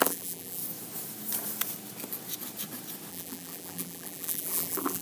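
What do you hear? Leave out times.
Wax crayons scratching and tapping on construction paper while flowers are drawn.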